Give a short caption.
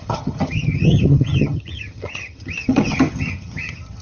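Goslings peeping.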